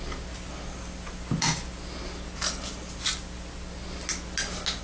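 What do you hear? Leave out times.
Tin snips taking small cuts in a thin piece: an irregular string of sharp clicks and snips as the jaws close, some close together in pairs, over a faint steady hum.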